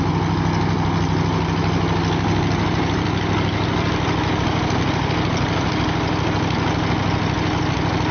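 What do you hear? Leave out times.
A straight-piped Generac four-stroke engine on a powered-paraglider trike starts.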